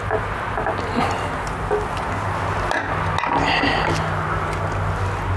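Scattered metal clicks and knocks as the chrome primary cover of a motorcycle engine is handled and set aside, the two sharpest a little over three seconds in, followed by a brief scrape. A steady low hum runs underneath.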